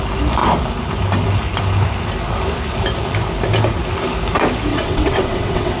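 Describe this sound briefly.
Metal spatula stirring chunks of duck and onion in a nonstick wok, knocking against the pan in a few sharp clinks.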